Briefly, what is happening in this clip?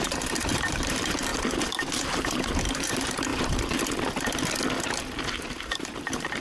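Mountain bike rattling down a rocky trail: tyres crunching over loose stones with a dense clatter of chain and frame.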